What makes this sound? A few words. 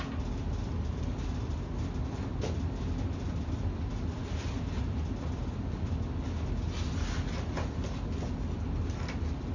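cardboard box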